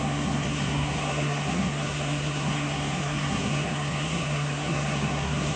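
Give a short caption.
Light aircraft's engine and propeller droning steadily in level flight, heard inside the cabin.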